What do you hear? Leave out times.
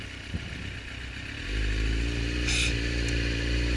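Suzuki GSX-R750's inline-four engine pulling away from a stop, rising in pitch as it accelerates.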